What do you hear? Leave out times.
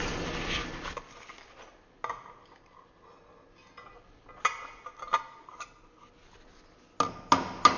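A hammer dresses the welded seam of a sheet-metal chain guard held on a metal stake, straightening the weld.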